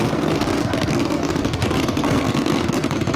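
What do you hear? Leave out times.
A dense fireworks barrage: many shells bursting at once, their overlapping booms and crackle merging into one continuous loud rumble with no gaps.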